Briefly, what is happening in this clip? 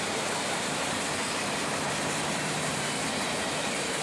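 Cars of a mixed freight train rolling past close by: a steady rush of steel wheels on rail.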